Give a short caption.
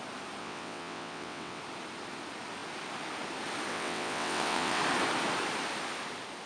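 Stormy sea surf.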